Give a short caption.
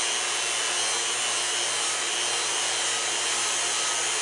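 Angle grinder with a cut-off wheel cutting through a steel knife blank: a steady, loud, hissing grind over the motor's whine.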